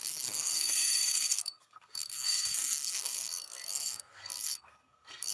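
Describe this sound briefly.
A fishing reel's drag clicking rapidly as line is pulled off, the sign of a hooked fish running.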